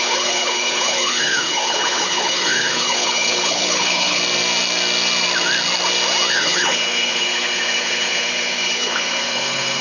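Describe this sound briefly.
Stepper motors of a homebuilt three-axis CNC router whining in repeated rising-and-falling pitch sweeps as the axes speed up and slow down between moves, over a steady hum with high steady tones.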